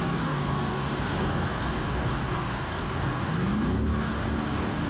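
Motor vehicle engine running steadily, rising in pitch and loudness about four seconds in as it accelerates.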